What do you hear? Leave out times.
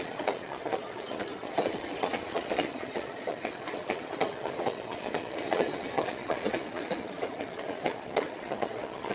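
Passenger coaches of a train rolling past, their steel wheels clicking over the rail joints in a dense, continuous clatter over a steady rumble.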